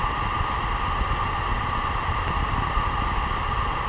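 A steady hum and hiss from running equipment, with a low rumble, no change in level.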